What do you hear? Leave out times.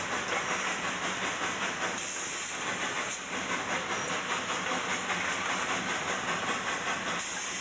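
Cab of a K-36 narrow-gauge 2-8-2 steam locomotive working a heavy train upgrade.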